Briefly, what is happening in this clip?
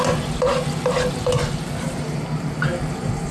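Slotted nylon spatula clicking and scraping against a nonstick sauté pan as steamed broccoli florets are scooped out, over the light bubbling of the water in the pan.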